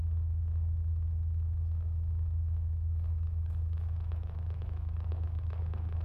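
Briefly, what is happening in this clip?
Playback over loudspeakers of an electroacoustic piece built on recordings of a wind-played Aeolian harp.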